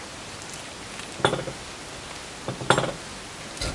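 A metal fork clinking and scraping against a ceramic plate in about three short strokes, spread over a couple of seconds, while it cuts into the soft cheese helva.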